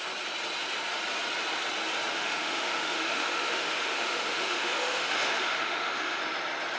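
A DeWALT drill running steadily to spin a lawnmower blade on a dynamic-balancing rig, a continuous whir. The blade carries a 2-gram dime on one tip as a deliberate unbalance for a test run.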